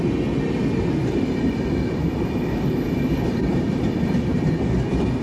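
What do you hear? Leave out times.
Indian Railways LHB passenger coaches rolling past along a platform: a loud, steady rumble of wheels on rail.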